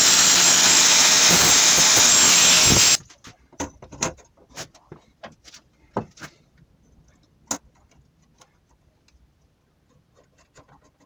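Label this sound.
angle grinder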